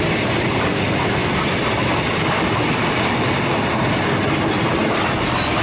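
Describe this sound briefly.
Grain hopper wagons of a wheat train rolling past close by: a loud, steady noise of steel wheels running on the rails.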